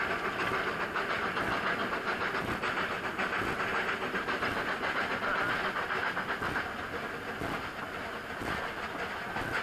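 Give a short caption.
Small narrow-gauge steam locomotive running, heard from its footplate.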